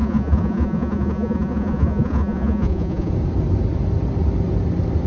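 Cabin noise of an Airbus A320-214 airliner in cruise: the steady rush of airflow and the hum of its CFM56 turbofan engines. About halfway through, the sound shifts abruptly: one hum stops and the hiss grows duller.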